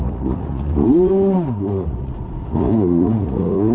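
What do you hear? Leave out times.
Off-road dirt bike engine heard close up, revving up and down over and over as the throttle is opened and closed on the trail.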